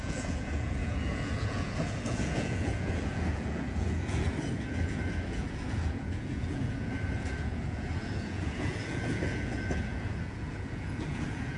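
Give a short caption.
Double-stack intermodal container cars of a long freight train rolling past at close range: a steady low rumble with the clatter of steel wheels on the rails.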